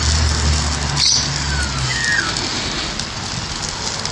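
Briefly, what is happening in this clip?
Wood fire crackling, with scattered sharp pops.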